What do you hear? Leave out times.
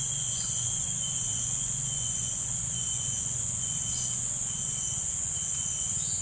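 Insects chirring steadily in several high, continuous tones over a low background hum.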